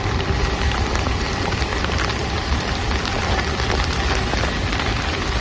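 Steady heavy rain falling, with many scattered sharp ticks of individual drops.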